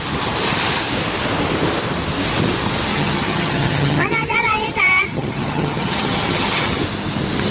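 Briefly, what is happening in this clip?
Waves washing in and wind buffeting the microphone, with a jet ski's engine running out on the water.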